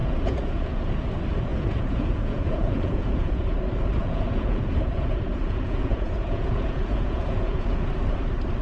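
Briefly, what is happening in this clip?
Steady rumble of wind and road noise from a bicycle riding along a cycle path, with traffic running on the road alongside.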